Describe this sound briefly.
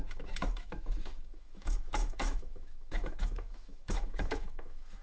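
Steel brake back plate of a Massey Ferguson 35 rear axle knocking and scraping against the axle studs as it is slid on and turned by hand. It gives a run of sharp metallic clanks.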